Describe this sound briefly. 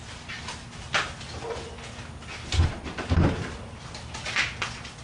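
Irregular knocks and clatters, about ten in all and spaced unevenly, some sharp and some dull.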